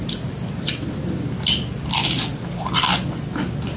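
Crunchy fried chicken samosa being bitten and chewed: about five crisp crunches, the loudest a little before halfway and near the end.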